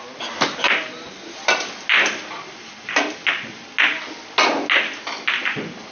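Carom billiard balls on a three-cushion table: a cue strike, then a string of sharp clicks and knocks as the balls hit each other and the cushions, about a dozen over several seconds, while the shot plays out.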